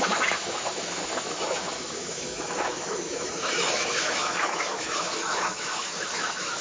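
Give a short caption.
CNC plasma torch cutting 0.090 aluminum sheet.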